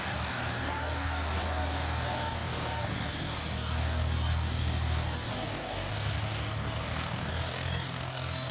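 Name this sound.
tractor engine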